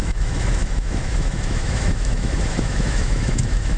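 A car being driven, heard from inside the cabin: a steady low rumble of road and engine noise.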